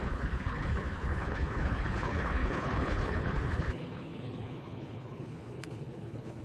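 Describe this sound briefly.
Emergency vehicle sirens wailing, their pitch falling in long slow glides, across several short cuts.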